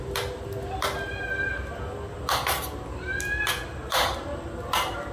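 A steel spoon tapping and scraping against a stainless-steel bowl as soft banana halwa is pressed level: a string of light clicks. Two short rising squeals come about one and three seconds in.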